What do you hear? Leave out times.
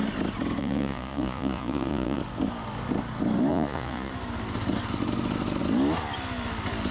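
Enduro motorcycle engine running while the bike is ridden, its pitch rising and falling again and again as it revs up and eases off.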